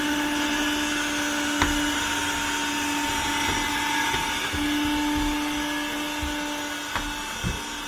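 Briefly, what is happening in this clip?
Cop Rose window-cleaning robot running on the glass.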